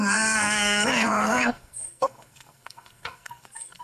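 A caged musang gives one drawn-out call with a steady pitch, lasting under two seconds, while being touched at its food bowl, followed by faint clicks.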